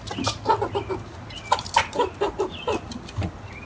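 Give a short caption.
Tree squirrel giving short, clucking alarm calls over and over in irregular runs, the scolding a squirrel aims at a dog below it.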